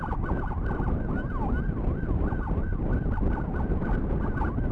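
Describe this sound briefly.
Emergency siren in fast yelp.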